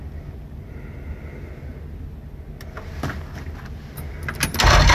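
A UAZ's engine started with the ignition key: a few clicks, then about five seconds in it catches and runs loudly. Before that, only a faint low hum.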